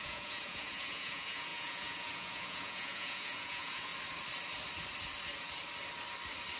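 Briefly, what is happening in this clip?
Sawmill band saw running steadily as a log carriage feeds a coconut-wood log past the blade.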